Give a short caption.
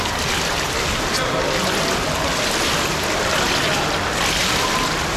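Steady wash of indoor swimming-pool noise: water lapping and sloshing into the poolside overflow gutter.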